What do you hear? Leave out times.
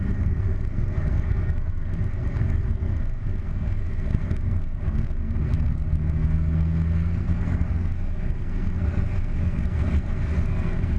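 Car engine running steadily on the move, with road and wind noise, picked up by a camera mounted outside on the car's bonnet.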